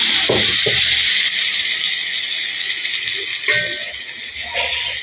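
Ground masala paste sizzling in hot oil with mustard seeds and curry leaves, a steady hiss that dies away gradually as the paste cools the oil. A few light knocks near the start and about three and a half seconds in.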